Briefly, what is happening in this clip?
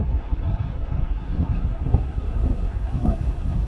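Wind rushing over a bicycle-mounted action camera's microphone, with road rumble from the tyres. It is loud at riding speed and eases off steadily as the bike slows almost to a stop.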